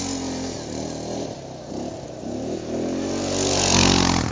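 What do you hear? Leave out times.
ATV (quad bike) engine revving hard as it laps a dirt track, its note rising and falling again and again as the rider accelerates and backs off.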